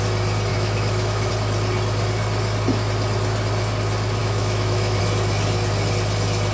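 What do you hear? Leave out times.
Fish-feed pellet machine running steadily under load, a constant low hum as it extrudes the feed mash through its die in strands.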